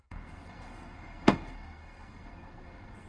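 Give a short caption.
Low steady outdoor rumble. After a break, a single knock as a gas-canister lantern is set down on a wooden table.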